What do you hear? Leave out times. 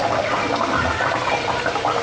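Kachoris deep-frying in hot oil in a steel kadhai: a steady bubbling sizzle of the oil around the dough, with a few light clicks.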